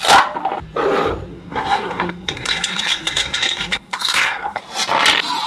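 White 3D-printed plastic parts and a spring-steel printer sheet being handled: scrapes, rubbing and light clicks and knocks, with a quick run of clicks about halfway through.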